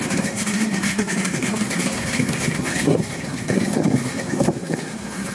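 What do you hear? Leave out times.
1929 Ford Model A roadster pickup's four-cylinder engine idling steadily.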